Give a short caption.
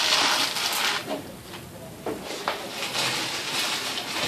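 Electric juicer shredding leafy greens as they are pushed down its feed chute.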